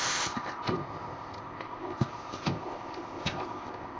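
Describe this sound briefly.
PEMSERTER Series 3000 automatic fastener insertion press cycling.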